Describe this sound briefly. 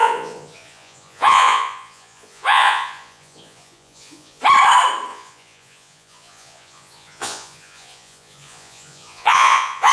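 West Highland White Terrier barking at a spiny chestnut burr.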